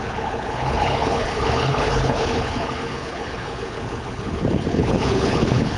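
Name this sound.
truck exhaust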